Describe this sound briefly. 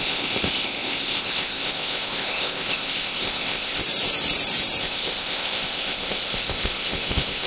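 Vertical band sawmill blade cutting through a teak log with a loud, steady, high-pitched squeal.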